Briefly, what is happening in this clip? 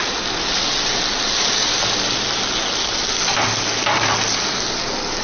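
Chopped onions sizzling in hot oil in a kadai as a wooden spatula stirs them. A few clacks of the spatula against the pan cut through the hiss.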